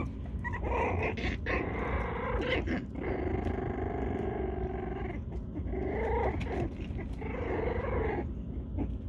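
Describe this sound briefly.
Young puppies play-growling.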